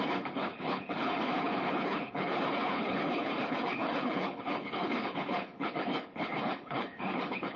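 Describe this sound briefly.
Several rope-tension field drums of a fife and drum corps played together, a dense rattling beat broken by many short gaps.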